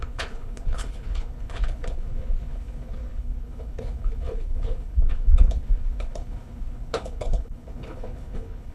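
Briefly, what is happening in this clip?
Typing on a laptop keyboard: irregular runs of key clicks, broken by a couple of short rustling swishes, over a low steady room hum.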